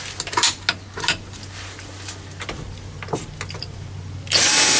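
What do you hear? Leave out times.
An electric drill driving a right-angled tool-post drill head, spot-drilling equally spaced holes into the face of work in a lathe chuck.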